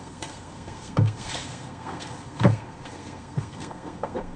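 A few soft, short thumps in a quiet room, with two clearer ones about a second and two and a half seconds in.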